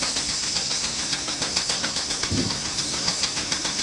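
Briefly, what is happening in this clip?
Steam sawmill engines and boiler running: a steady hiss of steam over the rapid, even beat of the engines.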